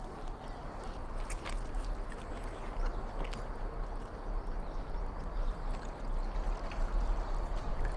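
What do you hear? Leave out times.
Roasted lamb being pulled apart by hand on a wooden board: steady tearing and crackling of the crisp roasted meat and skin, getting louder.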